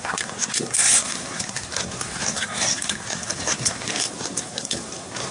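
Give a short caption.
Close-up eating sounds of rice and pork curry eaten by hand: wet chewing and lip smacks, with many short sharp mouth clicks, and fingers gathering and pressing rice on a banana leaf.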